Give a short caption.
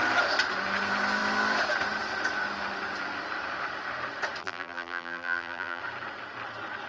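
Race car engine heard from inside the cockpit at racing speed. Its pitch climbs in repeated runs and drops back as it accelerates through the gears, over road and wind noise.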